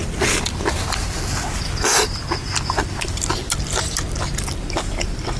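A person eating Isan raw beef: chewing with many short clicks and mouth noises, and one louder noisy burst about one and a half seconds in.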